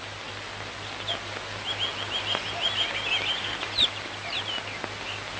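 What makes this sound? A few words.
bird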